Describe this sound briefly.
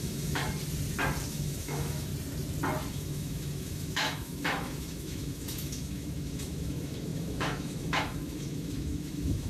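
Butter sizzling and foaming on a hot steel flat-top griddle, with scattered sharp pops and crackles.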